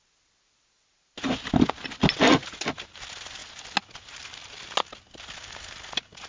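Metal tool work on a cast-iron milling-machine spindle housing: a short flurry of knocks and scrapes about a second in, then a few separate sharp clicks as a screwdriver works the screws of the housing's cover plate.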